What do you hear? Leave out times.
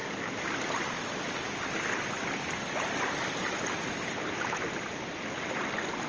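Swollen, muddy floodwater rushing steadily past as a continuous hiss, with short ticks scattered through it.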